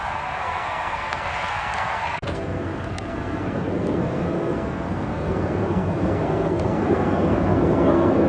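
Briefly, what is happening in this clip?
Jet airliner passing low overhead.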